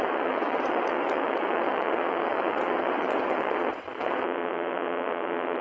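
FM receiver static from an Icom transceiver tuned to the TEVEL-5 amateur satellite downlink near 436.4 MHz: a steady, loud hiss with the squelch open and no station heard yet. The hiss dips briefly about four seconds in.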